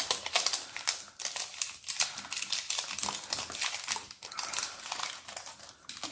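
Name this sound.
plastic wrapper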